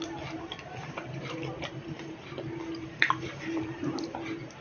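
Dahi puchka being chewed: soft wet squishing with small clicks from the mouth and one sharper click about three seconds in, over a faint steady hum.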